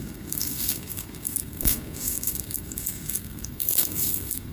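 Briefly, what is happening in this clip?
Dry straw handled by fingers.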